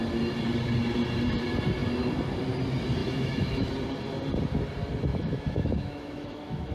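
Avanti West Coast Class 390 Pendolino electric train running past close by, a steady rushing noise with a whine of several held tones from its electric traction equipment, and a few low thumps about four and a half to five and a half seconds in. After that the sound drops to a quieter rush as another Pendolino approaches.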